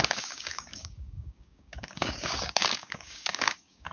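Plastic packet of frozen french fries crinkling and rustling as it is handled and turned over, in two bursts with a short pause about a second in.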